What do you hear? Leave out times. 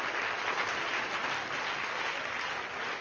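A large audience applauding: dense, even clapping that gradually fades away.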